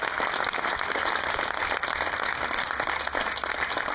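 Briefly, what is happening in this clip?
Crowd applauding, many hands clapping densely and evenly.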